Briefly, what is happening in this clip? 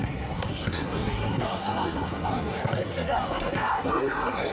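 Voices of players and spectators talking and calling out around a volleyball court, with several sharp smacks scattered through.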